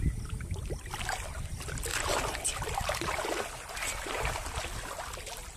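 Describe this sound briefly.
Pond water sloshing and splashing as a person wades chest-deep through it, with many small irregular splashes.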